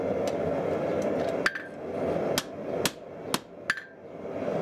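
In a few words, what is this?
hammer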